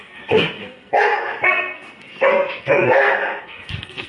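Doberman Pinscher barking, a quick series of about six barks over roughly three seconds.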